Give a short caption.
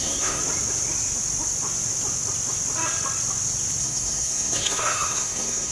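Steady high-pitched chirring of insects.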